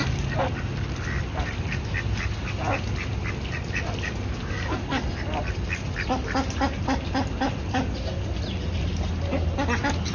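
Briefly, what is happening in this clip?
Domestic ducks quacking.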